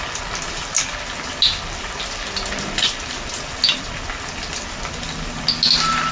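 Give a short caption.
Fish cake frying in shallow oil in a non-stick pan.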